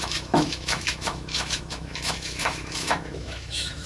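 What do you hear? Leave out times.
Fresh leafy greens being picked over and torn by hand.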